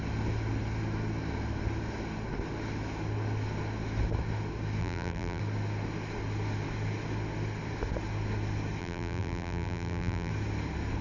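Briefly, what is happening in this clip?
Jet boat's three Cummins marine diesel engines, driving Hamilton jet pumps, running steadily underway with a deep drone over the rush of water and wind.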